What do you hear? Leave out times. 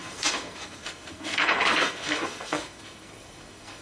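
Paper rustling and crinkling as a paper flap on a poster board is lifted and held open, with a few light taps.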